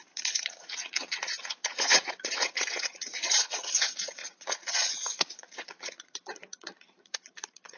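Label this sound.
plastic packaging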